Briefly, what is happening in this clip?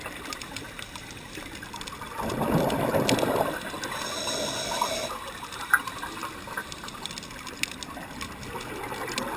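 Scuba diver breathing through a regulator underwater, heard through the camera's waterproof housing.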